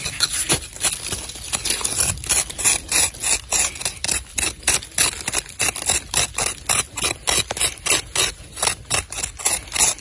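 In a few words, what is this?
digging tool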